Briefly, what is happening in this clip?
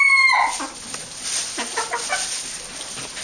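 Karzełek polski (Polish bantam) chickens.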